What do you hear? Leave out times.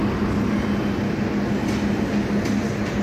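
Road traffic on a busy city street: vehicle engines and tyres running, with a steady low engine hum.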